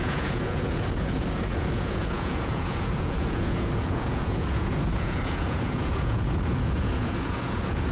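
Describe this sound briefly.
Space Shuttle Main Engine, a liquid-hydrogen/liquid-oxygen rocket engine, firing on a ground test stand: a steady, loud, unbroken roar with occasional crackles.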